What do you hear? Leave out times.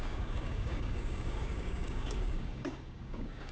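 Motorcycle engine running at low road speed with wind rumble.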